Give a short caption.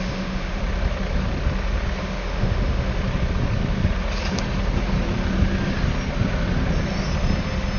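Steady low rumble of background noise.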